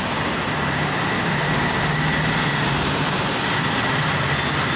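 Rotating sparkler firework burning and spinning on its wire frame, giving a steady hiss that grows louder from about two seconds in as the spark shower builds.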